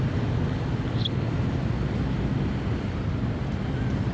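Steady low outdoor rumble of background noise, with one short high-pitched chirp about a second in.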